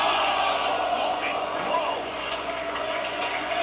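Wrestling broadcast audio heard through a television speaker: a steady arena crowd hubbub with indistinct voices.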